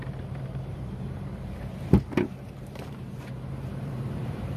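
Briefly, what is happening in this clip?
Steady low hum of a Nissan Armada SUV idling.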